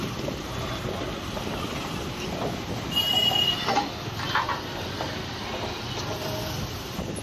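Steady rumble and hiss of a moving vehicle, with a brief high squeal about three seconds in.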